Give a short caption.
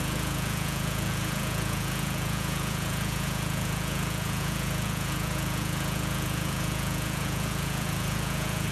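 Craftsman LT1000 riding mower's 16 HP engine running after a cold start, with banging from the deck because the blades engage with the engine: the blade pulley has no return spring.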